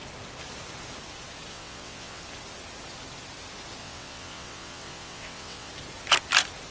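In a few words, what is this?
stream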